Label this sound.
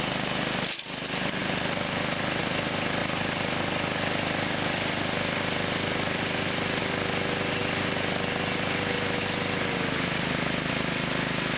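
lawn mower engine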